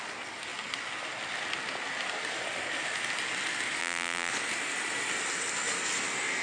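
Model train running along the layout's track: a steady whirring hiss from its motor and wheels that grows louder about one and a half seconds in as it passes close by, with a few faint clicks.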